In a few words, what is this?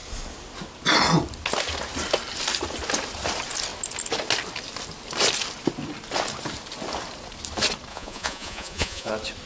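footsteps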